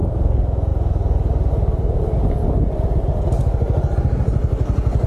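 Small motorcycle engine running steadily at low speed while riding, heard close up, with a fast, even pulsing note.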